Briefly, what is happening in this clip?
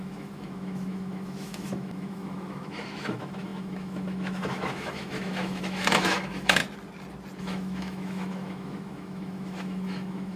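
Hands handling a gaming headset and its cardboard box packaging: light rustles.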